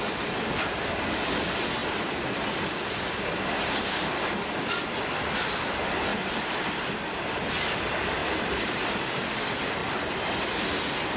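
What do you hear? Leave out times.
Loaded grain hopper wagons rolling steadily past close by, a continuous heavy rumble of wheels on rail with scattered clicks as the wheels cross rail joints.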